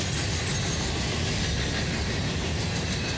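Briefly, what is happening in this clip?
Freight train of mostly empty open-top rock hopper cars rolling past, its steel wheels on the rails making a steady, loud rumble.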